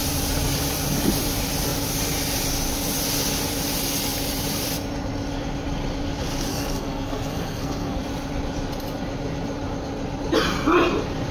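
Air-fed gravity-cup paint spray gun hissing steadily as it sprays paint, cutting off about four and a half seconds in. A steady low hum runs underneath, and a couple of short louder sounds come near the end.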